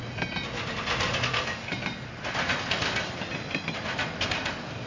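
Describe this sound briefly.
Double-stack intermodal freight train of container-laden well cars rolling past: a continuous rumble of steel wheels on rail, with frequent clicks and clanks as the wheels pass over rail joints.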